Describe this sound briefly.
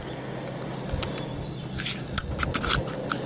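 Small metallic clicks and ticks from handling the stainless steel parts of a North American Arms .22LR mini revolver, as the loaded cylinder and cylinder pin are fitted back into the frame. The clicks are short and scattered.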